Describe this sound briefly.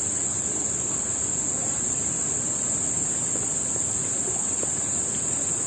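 Insects calling in one steady, unbroken high-pitched chorus.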